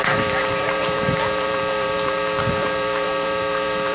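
Steady electrical mains hum from the public-address system, several steady tones at once. It opens with two sharp knocks a quarter-second apart.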